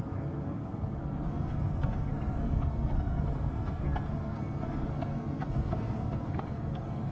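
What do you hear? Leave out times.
Safari game-drive vehicle's engine running steadily with a low rumble, with scattered short high chirps over it.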